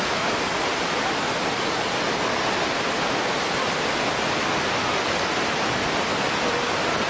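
Victoria Falls' water pouring over the lip of the gorge: a steady, unbroken rush of falling water.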